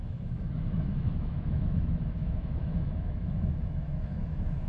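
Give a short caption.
Ukrainian Railways sleeper coach running, heard from inside: a steady low rumble of wheels on track with a faint steady whine.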